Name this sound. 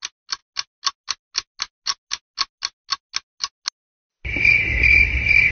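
ticking, crickets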